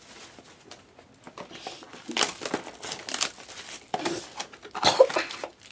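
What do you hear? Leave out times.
Foil wrappers of Panini Select Hybrid basketball card packs crinkling and tearing as the packs are ripped open, in scattered bursts.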